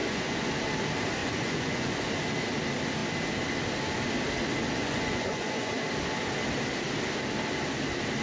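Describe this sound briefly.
WashTec SoftCare2 Pro rollover car wash running, its gantry travelling along the rails over the car with the brushes turning.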